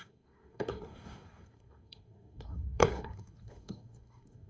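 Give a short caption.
Chopsticks and a metal spoon clinking and scraping against an enamel bowl while noodles are stirred, and more soup is ladled in from a pan, with a few sharp knocks of utensil on bowl.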